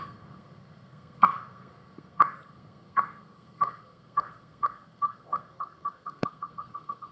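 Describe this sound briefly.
A golf ball bouncing across frozen pond ice: each bounce gives a short ringing chirp from the ice sheet.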